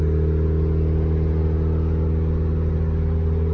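Turbocharged Acura CL's F23A four-cylinder engine droning steadily at highway cruise, heard inside the cabin along with road noise.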